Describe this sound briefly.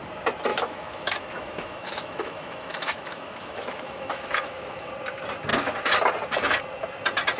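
Scattered sharp clicks and knocks of diving and camera gear being handled on a boat deck, including the latches and knobs of an underwater camera housing, over a faint steady hum.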